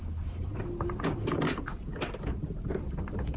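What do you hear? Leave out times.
Handling noises from packing a hard plastic equipment case with foam inserts and a charger cable.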